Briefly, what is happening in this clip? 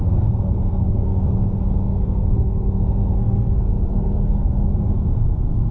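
Fiat Stilo Abarth's 2.4-litre five-cylinder engine pulling under load on track.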